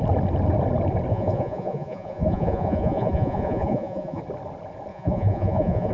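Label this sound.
air bubbles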